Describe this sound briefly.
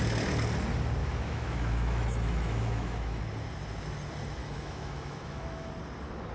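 Street traffic: a steady low rumble of running engines.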